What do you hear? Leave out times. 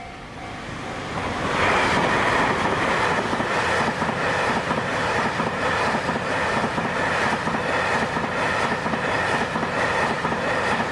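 JR Freight M250 Super Rail Cargo electric freight multiple unit passing at speed, its wheels clattering steadily over the rail joints.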